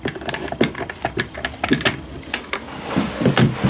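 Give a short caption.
Hand screwdriver turning screws into a battery chainsaw's plastic housing: a fast, irregular run of small clicks and ticks as the screws thread into the plastic and the screwdriver is regripped.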